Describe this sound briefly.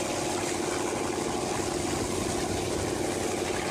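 TCDD DE 24000 diesel-electric locomotive's engine running steadily as it hauls the train, a constant droning note heard from a coach window along the moving train.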